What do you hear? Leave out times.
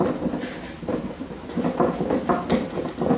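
Paintbrush dabbing and scrubbing paint onto canvas.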